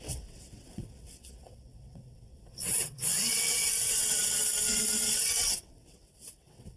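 Cordless drill boring a hole into a drywall kitchen wall: a short burst about two and a half seconds in, then a steady whine for about two and a half seconds that stops suddenly.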